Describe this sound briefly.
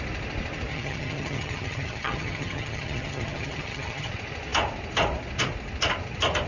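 Diesel engine of a backhoe loader running as it drives down steel trailer ramps.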